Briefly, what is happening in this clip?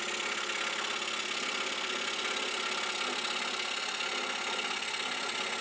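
Excalibur scroll saw running steadily, its number 3 reverse-tooth blade cutting through a wooden board.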